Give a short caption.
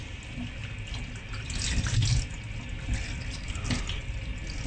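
Kitchen tap running into a sink while pieces of raw mackerel are washed by hand, the water hissing steadily. A few short, louder thumps come as the fish pieces are handled.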